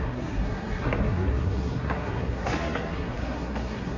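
Footsteps climbing stone stairs: a few faint taps about a second apart over a steady low rumble.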